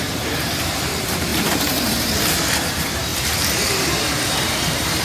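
Electric slot cars whirring around a large commercial slot-car track, over a steady background din.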